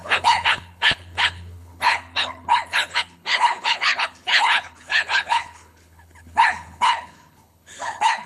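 White cockatoo mimicking a dog, giving rapid runs of sharp barks with short pauses between them.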